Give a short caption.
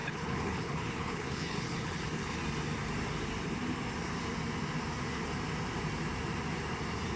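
JCB 205 tracked excavator's diesel engine running steadily.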